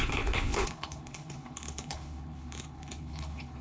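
Typing on a computer keyboard: a quick run of keystrokes in the first second, then only a few faint key clicks.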